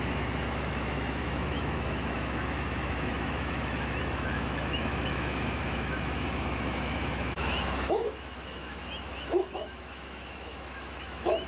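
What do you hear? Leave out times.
Outdoor background.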